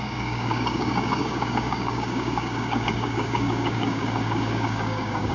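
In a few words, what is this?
diesel engine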